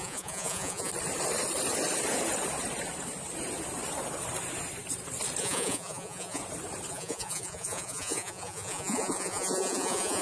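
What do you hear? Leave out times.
Small sea waves washing and splashing against shoreline rocks, swelling louder a few times.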